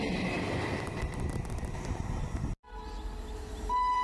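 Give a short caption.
An Indian Railways electric locomotive's horn sounds as it passes, dropping in pitch.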